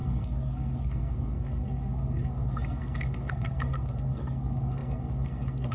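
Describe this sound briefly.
A cat chewing and lapping shredded chicken wet food in gravy: a quick run of small wet clicks and smacks.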